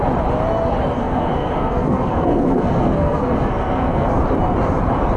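Wind rushing over the microphone of a moving e-bike, mixed with steady traffic noise from the highway alongside, and a few short wavering tones.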